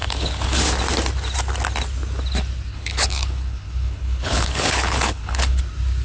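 Several bursts of crisp rustling, tearing and crunching, each up to a couple of seconds long.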